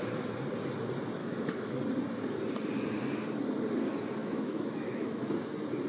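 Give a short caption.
Small rail-mounted utility vehicle running along the track, its engine a steady low hum as it moves slowly away.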